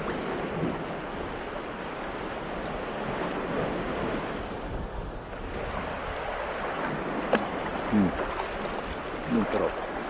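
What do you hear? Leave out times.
Choppy sea water sloshing and splashing around a Prijon Seayak 500 LV sea kayak as it is paddled through waves, with wind on the microphone. A few sharper splashes stand out now and then.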